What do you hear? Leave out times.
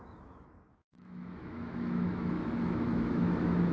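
Steady low outdoor background noise, like a distant rumble, with a few faint high chirps now and then.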